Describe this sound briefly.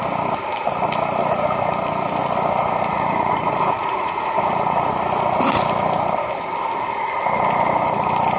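Steady underwater ambient noise.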